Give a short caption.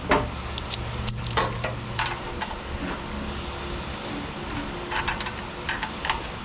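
Metal hand tools clinking and knocking against steel engine accessory brackets and bolts as a wrench and a ratchet are put on and worked. There are about a dozen sharp clinks, some single and some in quick runs, over a steady low hum.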